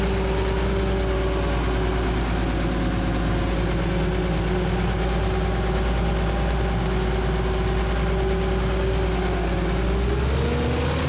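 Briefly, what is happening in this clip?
Wheel loader's diesel engine running, heard from inside the cab.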